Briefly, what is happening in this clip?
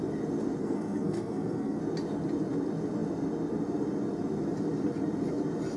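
Hand hammer striking hot round steel held in a spring fuller on the anvil.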